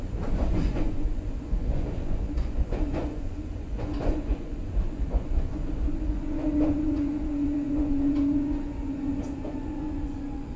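Meitetsu 6000 series electric train running: a steady low rumble and a motor and gear hum that falls slightly in pitch in the second half, with irregular sharp clicks of the wheels over rail joints.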